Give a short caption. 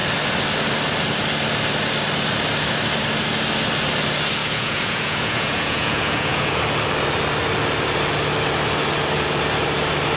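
Single-engine propeller light aircraft heard from inside the cabin: a steady, loud engine and propeller drone with rushing airflow noise.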